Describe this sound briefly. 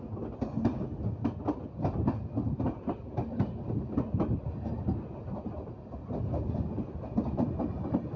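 Nauchandi Express passenger train running at speed, heard from outside the side of a coach: a steady loud rumble with wheels clattering over the rails in many short clicks.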